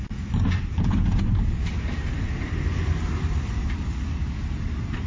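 Dennis Elite 6 refuse lorry running with a steady low rumble, with a burst of loud clattering knocks about a second in.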